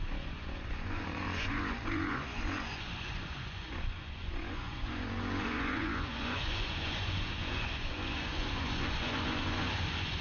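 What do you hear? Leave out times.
Motocross bike engine under hard riding, revving up and down repeatedly over a steady low rumble, heard from on the bike.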